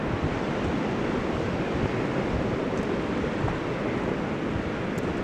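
Steady rushing noise of running floodwater, with a low rumble of wind buffeting the microphone.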